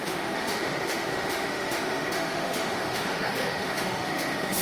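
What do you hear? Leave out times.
Roll-to-sheet paper cutting machine running with several paper rolls feeding at once.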